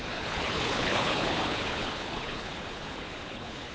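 Sea waves washing onto a rocky shore: a steady rush of surf that swells about a second in and slowly eases off.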